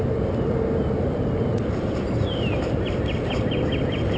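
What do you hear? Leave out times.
Outdoor ambience by a pond.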